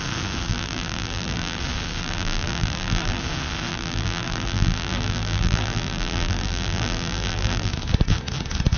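MIG wire-feed welder arc laying a continuous bead on a steel subframe rail: a steady, loud crackling hiss for about eight seconds. It breaks into an uneven sputter of pops before the arc stops about eight and a half seconds in.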